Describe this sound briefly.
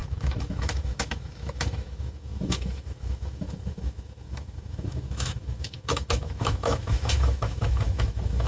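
Irregular clicks and taps of small screws and a screwdriver against a laptop's plastic base as the screws are fitted back in, with a few sharper knocks scattered through.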